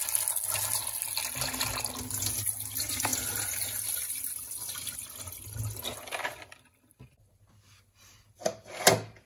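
Tap water running into a plastic colander of dried white beans while hands stir and rub them, the beans clattering softly; the water stops about six and a half seconds in. Two short knocks follow shortly after.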